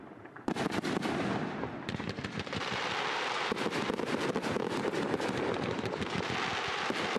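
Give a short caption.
Aerial firework shells bursting.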